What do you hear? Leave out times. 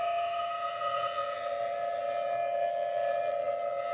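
Federal Signal Thunderbolt 1000AT outdoor warning siren sounding its steady Alert signal: two close pitches held together without rising or falling. The horn rotates, so the loud tone swells and eases gently.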